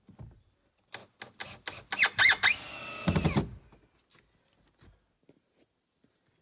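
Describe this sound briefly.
Cordless drill driving screws through the wall studs to tack two plywood-sheathed walls of a deer blind together.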